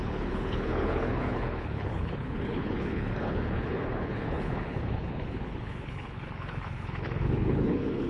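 Aprilia SR 150 scooter's single-cylinder engine running as it is ridden, with wind and road noise. The engine eases off a little past halfway, then its note rises as it accelerates about seven seconds in.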